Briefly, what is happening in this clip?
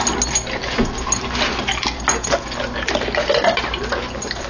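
A dog crunching ice cubes in its mouth: a run of irregular, sharp crunches and clicks.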